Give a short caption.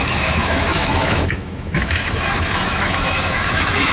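Z-scale AZL SD70 model locomotive running on track.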